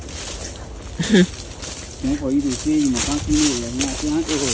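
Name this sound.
speech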